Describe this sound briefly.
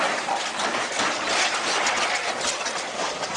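Tracked armoured vehicle's steel tracks clanking and rattling steadily with heavy mechanical noise as it climbs onto a low-loader trailer.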